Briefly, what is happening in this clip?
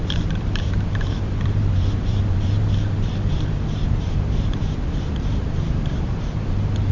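Aerosol spray paint can hissing as it sprays a coat onto a wire mesh mask.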